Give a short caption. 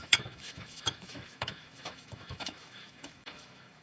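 Steel hand tools knocking and clinking against a power steering pump as it is taken apart.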